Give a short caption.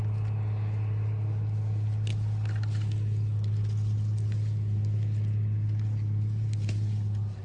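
A motor hums steadily with a clear low pitch.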